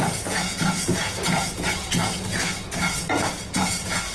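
Whole coriander seeds being stirred with a spatula in a dry nonstick frying pan as they are dry-roasted: the seeds scrape and rustle over the pan in quick, uneven strokes, with a sharper knock about three seconds in and another at the end.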